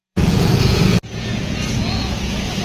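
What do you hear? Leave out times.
Road traffic noise.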